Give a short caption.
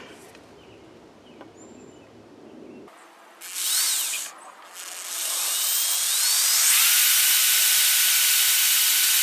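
Corded electric drill blipped briefly.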